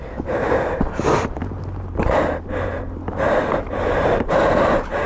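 A person breathing hard close to the microphone, a quick string of loud breaths, about one to two a second: out of breath from the effort of riding and picking up a fallen motorcycle.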